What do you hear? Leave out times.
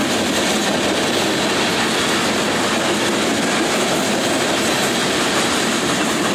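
CSX ES40DC freight locomotive's horn sounding for a grade crossing: a short blast.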